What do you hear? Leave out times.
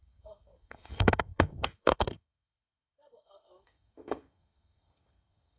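A camera toppling over and clattering onto concrete.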